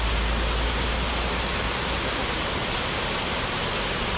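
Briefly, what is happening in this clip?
Steady, even rush of falling water, a waterfall's continuous noise.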